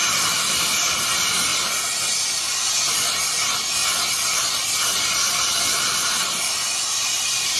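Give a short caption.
Oxy-propane torch flame hissing steadily as it heats the corner of a steel plate before bending.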